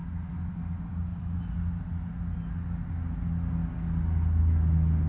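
A steady low rumbling hum that swells louder over the last couple of seconds.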